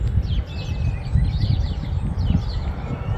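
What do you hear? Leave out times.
Sheep bleating.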